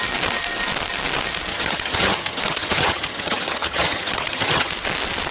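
Crackling noise: a steady hiss with irregular sharp clicks, a few a second.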